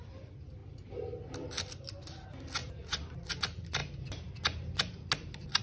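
Kitchen knife slicing a lemongrass stalk on a wooden cutting board: a run of sharp taps of the blade against the board, about three a second, starting about a second in.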